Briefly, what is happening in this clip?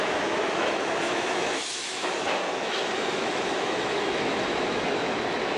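New York City subway train running past along the station platform at speed: a steady, loud noise of steel wheels on rail, with a faint high squeal from the wheels.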